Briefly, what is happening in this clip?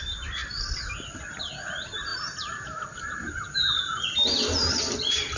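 Many birds chirping and calling over one another in short whistles and trills, over a steady high thin tone.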